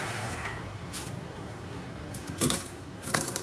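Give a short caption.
A metal spatula scraping and tapping inside a mortar as crushed walnuts are scooped out into a glass beaker, giving irregular scrapes, clicks and clinks.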